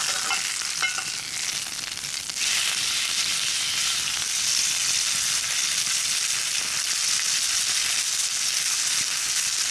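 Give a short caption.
Raw ribeye steak sizzling steadily as it sears in hot fat in an iron pan over an open wood fire.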